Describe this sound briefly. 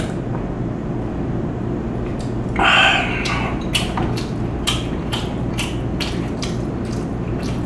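Noodle-soup broth sipped from a bowl.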